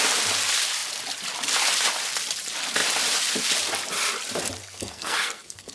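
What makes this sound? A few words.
pouring water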